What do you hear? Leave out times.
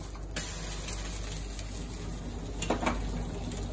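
Chicken salami slices and an egg sizzling in oil in frying pans.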